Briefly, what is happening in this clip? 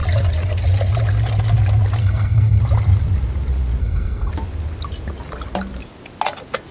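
Water poured from a plastic water bottle into a camp cup.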